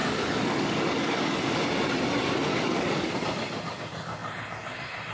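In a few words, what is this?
freight train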